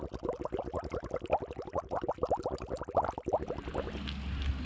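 Lake water sloshing and bubbling close up as a swimmer moves in it, a quick run of gurgles and splashes. About three seconds in it cuts off and a steady low rumble takes over.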